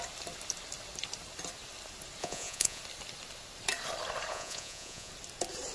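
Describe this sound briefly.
Radish pakoras deep-frying in hot oil in a steel kadhai, a steady sizzle, with a perforated steel skimmer clinking and scraping against the pan as the fritters are turned and lifted out.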